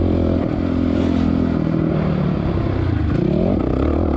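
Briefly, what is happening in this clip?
2007 Suzuki RM-Z450's single-cylinder four-stroke engine under race load, its revs rising and falling again and again through the gears.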